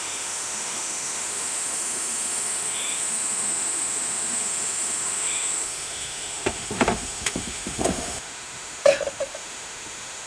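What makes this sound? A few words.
camp stove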